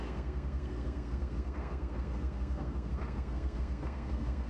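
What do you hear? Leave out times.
Heavy demolition excavators' diesel engines running with a steady, pulsing low rumble, with a few clanks of scrap steel being handled.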